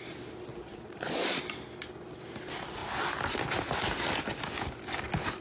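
Mail packaging being torn open: one short rip about a second in, then a couple of seconds of crinkling and rustling of paper and plastic wrapping.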